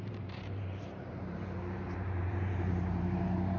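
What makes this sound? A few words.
vehicle engine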